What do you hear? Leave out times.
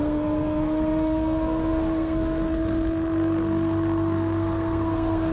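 Kawasaki inline-four sportbike engine running at high revs while cruising.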